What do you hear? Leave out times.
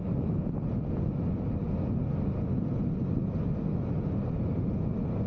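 Vespa GTV 300 scooter's single-cylinder engine running at a steady cruise, mixed with constant wind rush on the microphone while riding.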